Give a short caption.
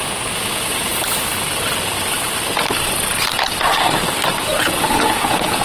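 Scattered rustling, scuffs and light splashes from a caught smallmouth bass being handled at the river's edge, in two spells, over a steady high hiss.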